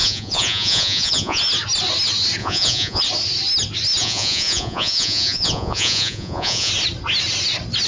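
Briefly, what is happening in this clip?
Mongoose lure call recording: a dense, continuous run of rapid high-pitched chirping and chattering, mongoose calls mixed with chick peeping, broken by frequent brief dropouts.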